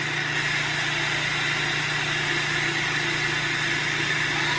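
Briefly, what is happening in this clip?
Steady hum of an electric kitchen appliance motor running without change.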